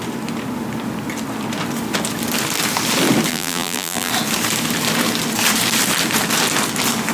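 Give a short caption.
Thin disposable plastic bib crinkling and rustling in the hands as it is unfolded and tied around the neck.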